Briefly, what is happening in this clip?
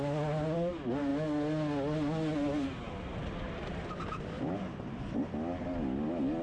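A KTM SX 250 two-stroke motocross bike's engine, heard close up from the bike itself as it is ridden hard. Its pitch climbs again and again as the throttle is opened and drops back between, over steady wind and riding noise.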